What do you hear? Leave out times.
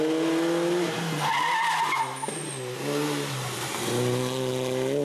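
Racing car engine accelerating hard up a mountain hill-climb road, its pitch climbing through each gear and dropping sharply at every upshift.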